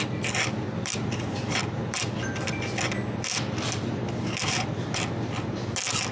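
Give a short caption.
Automatic hot stamping machine running.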